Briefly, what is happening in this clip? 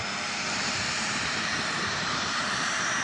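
Engine of a large radio-controlled scale warbird model with a spinning propeller, running on the runway.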